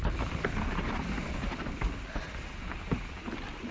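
Riding noise from a 2019 YT Capra mountain bike rolling over a slatted wooden berm and onto dirt trail. A steady rush of tyre, ground and wind noise runs through it, with scattered clicks and knocks from the wooden slats and the rattling bike.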